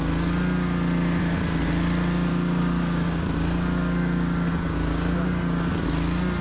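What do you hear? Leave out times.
Commercial walk-behind lawn mower's engine running steadily with an even, constant drone while the mower is pushed along.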